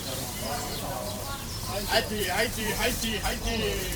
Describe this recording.
Maybachufer market ambience in corona / covid-19 times. compare to earlier recordings, the difference is remarkable, which of course is no surprise. (Sony PCM D50, Primo EM172)